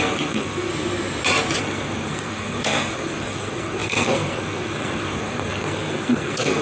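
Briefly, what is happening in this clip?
Wire-mesh spider strainer knocking and scraping against a wok as cooking chicken meatballs are stirred in boiling water.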